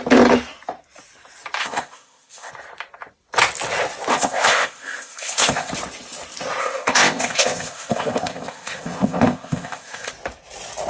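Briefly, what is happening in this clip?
Plastic drum of a Ridgid K9-204 drain cleaning machine being handled: irregular knocks, scrapes and thuds as the flexible shaft is coiled by hand inside it and the plastic cover is fitted back on.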